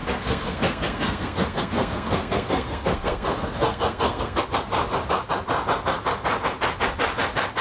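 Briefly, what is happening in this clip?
Steam locomotive Bellerophon, an 1874 Haydock Foundry tank engine, working hard with a rapid, even chuffing exhaust that grows louder as it approaches.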